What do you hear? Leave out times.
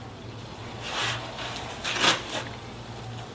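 A hand brushing and rubbing over the rough turned surface of a big-leaf maple burl, a series of short scratchy swishes at uneven intervals. A low steady hum runs underneath.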